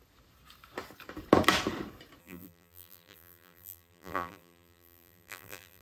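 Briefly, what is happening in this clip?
Irregular light clicks and taps of a hot glue gun and small plastic parts being handled while gluing an LED into a model locomotive shell.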